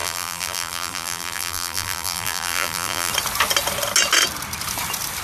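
Hot water poured into a metal Sierra cup over miso paste and chopped greens for instant miso soup, heard as a faint steady pour. About four seconds in come two sharp metallic clinks in quick succession.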